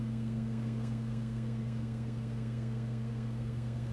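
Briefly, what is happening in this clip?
Hydraulic garbage compaction press running with a steady low hum, pushing the heap of waste.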